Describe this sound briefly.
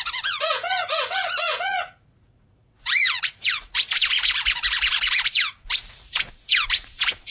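A played sound clip of rapid, high-pitched squeaks, each rising and falling in pitch.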